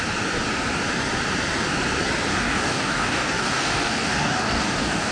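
Steady rush of a waterfall, slowly growing louder.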